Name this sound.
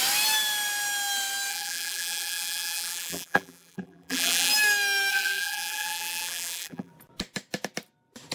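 drill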